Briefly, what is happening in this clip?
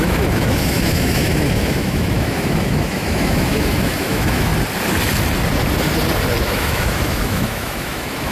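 Sea waves surging and washing against a rocky shore, with wind rumbling on the microphone.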